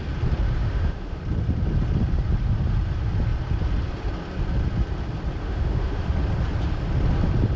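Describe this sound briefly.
A vehicle driving along a rough dirt track, a steady low rumble mixed with wind buffeting the microphone.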